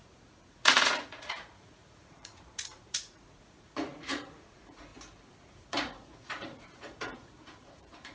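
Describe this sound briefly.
Metal clicks and knocks of a rack-mount patch panel and its screws being handled and fitted against the metal rails of a network rack.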